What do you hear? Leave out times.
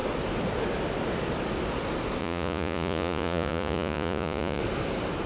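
Steady rush of flowing stream water, an even noise without breaks.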